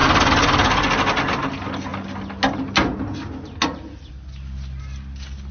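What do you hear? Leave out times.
Ford 6610 tractor's four-cylinder diesel engine running loud and steady.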